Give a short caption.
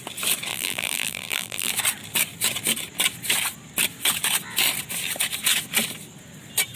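Steel mason's trowel scraping and pressing wet mortar into the joints between bricks and spreading it over their tops: many short, irregular scraping strokes.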